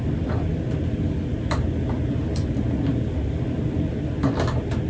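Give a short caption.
Small scattered metallic clicks and taps as an Arca-type adapter plate is unscrewed from a telephoto lens's tripod foot, over a steady low hum.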